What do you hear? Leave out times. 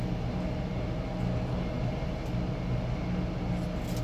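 An engine running at a steady speed, a constant drone with a fixed pitch.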